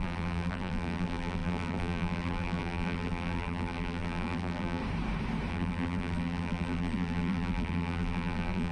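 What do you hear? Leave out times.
Steady, loud running noise of a moving passenger train heard from inside a coach: the rumble of wheels on rails and the carriage.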